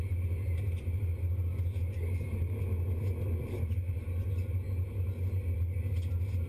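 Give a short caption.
Sport-fishing boat's engine running with a steady, deep drone.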